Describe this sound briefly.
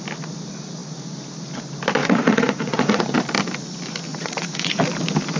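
Stihl chainsaw idling while a cut locust top is pulled over by rope.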